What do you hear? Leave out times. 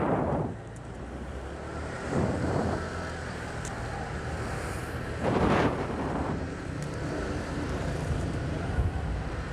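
Motorcycle engine running steadily while riding, with road and wind noise.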